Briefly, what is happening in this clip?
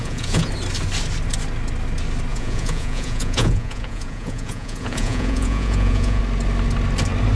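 Minibus engine and road noise heard inside the cabin, with light rattling from loose fittings throughout.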